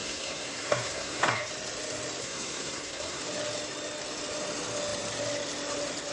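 Electric hand mixer running steadily, its wire beaters whipping cream in a glass bowl. Two short sharp knocks come about a second in.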